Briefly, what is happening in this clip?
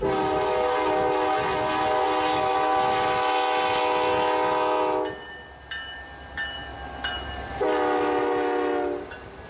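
Freight locomotive air horn sounding a long blast, a short blast and another long blast as the coil train approaches.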